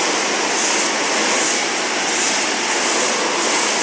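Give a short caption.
Steady, loud mechanical din of a running pasta packaging line: multihead weighers, bagging machines and a carton case packer working together in a factory hall.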